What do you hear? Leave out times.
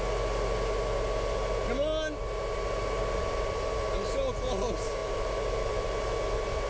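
Steady drone of the idling tractor and John Deere planter machinery, with a low hum and a constant higher whine that do not change.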